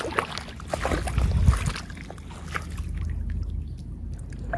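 Shallow water sloshing and trickling as people wade through it, busiest with small splashes in the first two seconds, then fainter.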